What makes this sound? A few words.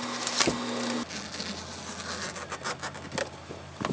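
vinyl dashboard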